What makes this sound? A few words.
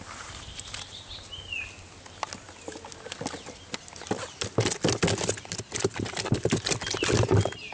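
fish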